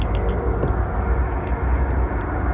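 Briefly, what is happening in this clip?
Red mason bee chewing its way out of its cocoon: faint, irregular clicking and popping, the clicks coming singly and in quick little clusters.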